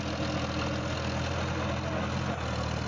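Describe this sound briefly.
Sonalika DI-50 RX tractor's diesel engine running steadily under load, pulling a rotary tiller through dry soil.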